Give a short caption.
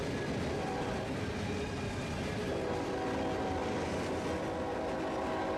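Freight train passing close by, its steel wheels rolling and clattering over the rails.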